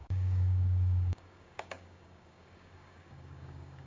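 A loud low hum that cuts in and out abruptly after about a second, followed by two quick computer mouse clicks close together.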